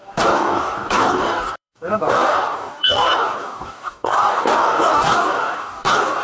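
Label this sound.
pistol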